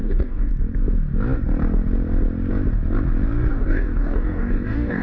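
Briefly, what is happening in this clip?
Off-road dirt bike engine revving up and down continuously as the bike is ridden hard over rough trail, with clattering and scraping from the bike and ground, heard close from a helmet camera.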